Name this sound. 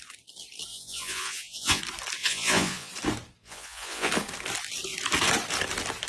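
plastic bag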